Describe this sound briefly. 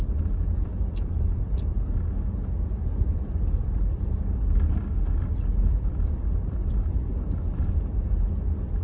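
A car driving slowly on a snow-covered street, heard from inside the cabin as a steady low rumble.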